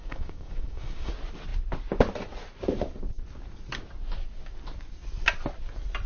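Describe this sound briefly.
Handling noise as a padded mat is spread over a workbench and an antique wooden chair is lifted and turned upside down onto it: a string of irregular wooden knocks and thunks.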